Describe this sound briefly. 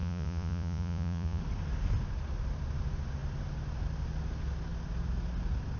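Engines idling in stationary queued traffic: a steady low rumble.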